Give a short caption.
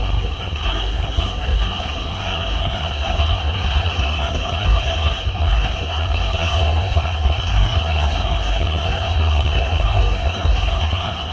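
Motorcycle cruising at a steady road speed, its engine running steadily under heavy wind rumble on the camera microphone.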